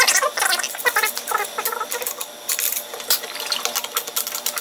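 HDPE plastic robot base plates and their bolts being handled and turned over on a wooden workbench: irregular clicks, knocks, scrapes and light clinks of hardware, with a louder knock just after the start.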